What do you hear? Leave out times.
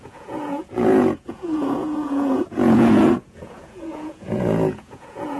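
A rhinoceros calling.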